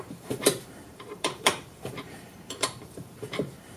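Light metallic clicks at uneven spacing, three or four a second, from a hand tool tightening the nut on a battery terminal.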